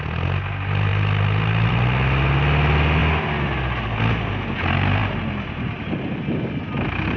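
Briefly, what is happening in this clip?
Ursus tractor's diesel engine working under load while pulling a disc harrow, its pitch rising and falling as engine speed changes.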